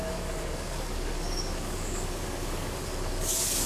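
Volvo Olympian double-decker bus's diesel engine running steadily at low speed, a low rumble heard from inside the bus. About three and a half seconds in, a short burst of compressed-air hiss from the bus's air system.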